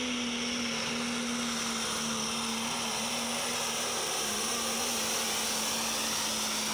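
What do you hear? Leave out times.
Pro stock pulling tractor's diesel engine running flat out under load.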